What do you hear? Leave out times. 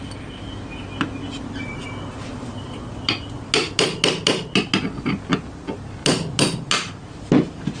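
Hammer tapping a pin punch to knock the printed support plugs out of the screw holes in a 3D-printed plastic bracket. Sharp taps come in bursts.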